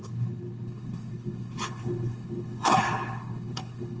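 A few faint taps and clicks, with one sharper knock about three seconds in, over a low steady hum.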